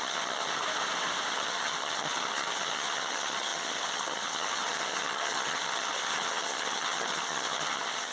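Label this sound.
rain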